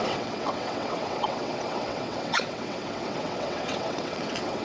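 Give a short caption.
Ground-beef and sauce mixture cooking in a pan over a camp stove: a steady sizzling hiss.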